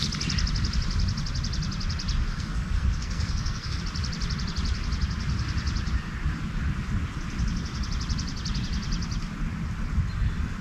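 A small songbird singing a rapid, high, dry trill three times, each trill about two to three seconds long, over a steady low rumble.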